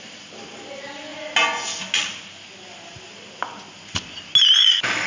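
Stainless-steel kitchenware clinking twice with a short ring, then a couple of light clicks and a brief wavering high squeak as a plastic lid is pressed onto a steel mixer-grinder jar.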